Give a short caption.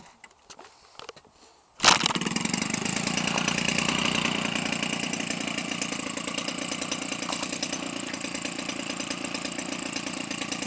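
Converted Weedeater Featherlite 25cc two-stroke engine spinning a large model-aircraft propeller. It is hand-started: two short sputters.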